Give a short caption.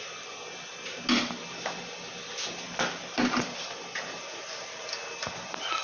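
Knocks and light scraping from handling and brushing dust out of an open metal desktop PC case.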